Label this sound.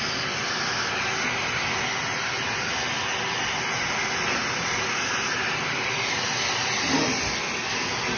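vacuum cleaner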